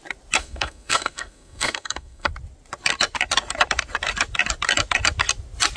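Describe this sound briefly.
A pair of deer antlers rattled together as a buck call.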